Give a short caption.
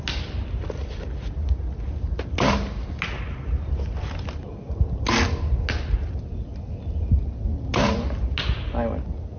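Compound bows shot in turn by two archers.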